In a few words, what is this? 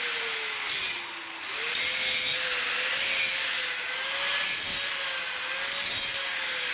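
angle grinder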